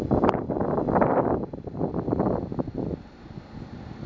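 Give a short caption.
Wind buffeting the camera microphone in irregular gusts.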